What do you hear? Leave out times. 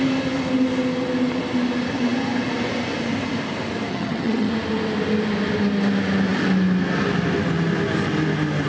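Double-deck electric S-Bahn train with Re 450 locomotives passing along a station platform. The electric drive whines in several tones that fall slowly and steadily in pitch as the train slows, over a steady rumble of wheels on rails.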